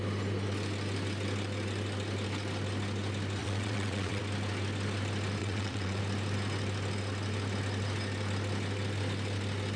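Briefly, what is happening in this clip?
Diesel fuel-injection pump test bench running an inline multi-cylinder injection pump: a loud, steady machine hum and whir.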